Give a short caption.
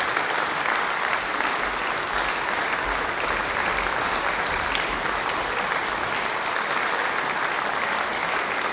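Audience applauding, a dense, even clapping that holds steady throughout.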